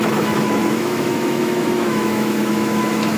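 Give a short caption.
Hitachi hydraulic excavator running steadily as it swings and lifts its bucket, a constant engine hum with a higher whine that comes and goes. There are a few sharp knocks scattered through it.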